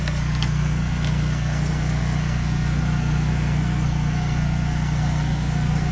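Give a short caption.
Kubota M135GX tractor's diesel engine idling steadily, a constant low drone.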